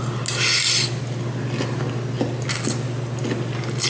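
A person eating spaghetti: a short slurp as noodles are drawn in about half a second in, then quiet chewing with a few soft wet clicks.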